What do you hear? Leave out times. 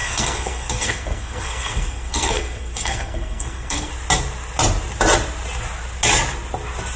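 Metal spatula scraping and knocking against a wok as sliced vegetables are stir-fried, over a steady sizzle from the hot pan.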